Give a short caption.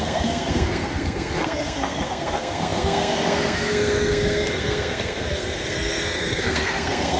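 Case TV450 compact track loader's diesel engine running steadily as the machine pushes dirt. Its pitch dips and recovers several times.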